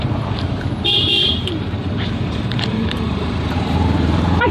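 Steady rumble of road traffic with a short vehicle horn toot about a second in.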